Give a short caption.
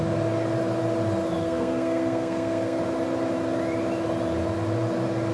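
Leadshine NEMA 23 closed-loop stepper motors driving the ball screws of a CNC-converted PM-25MV milling machine, running a warm-up program at 50 inches per minute. A steady hum with lower tones that shift as each move changes, and faint whines that glide up and down in pitch.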